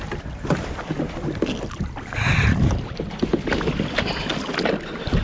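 Wind on the camera microphone, with water splashing and irregular knocks against a plastic kayak as a gaffed yellowfin tuna is hauled out of the water and aboard; the loudest splash comes a little under halfway through.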